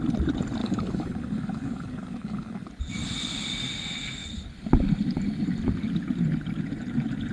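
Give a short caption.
Scuba diver breathing through a regulator, five breaths in a steady cycle: a short hiss of each inhalation through the demand valve.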